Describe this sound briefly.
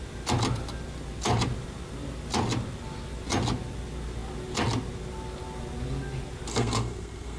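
Keys of a portable manual typewriter struck one at a time.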